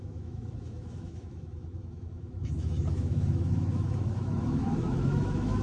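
Classic Fiat 500's air-cooled two-cylinder engine heard from inside the cabin: a low rumble at first, then louder about two and a half seconds in as the car pulls away.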